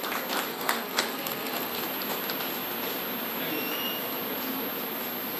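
Scattered hand clapping from a few people, thinning out and stopping about a second in, followed by a steady hiss of room noise.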